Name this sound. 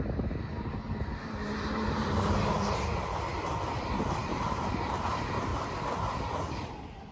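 train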